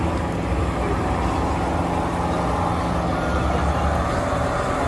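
Street traffic: motor vehicle engines running, a steady low rumble with a faint engine hum throughout.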